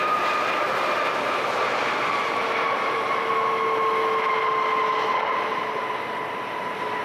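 Cathay Pacific Airbus A350-1000's Rolls-Royce Trent XWB jet engines roaring during the landing rollout, with a whine that slowly falls in pitch.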